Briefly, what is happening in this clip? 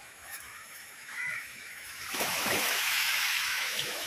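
Sea waves washing in over rocks.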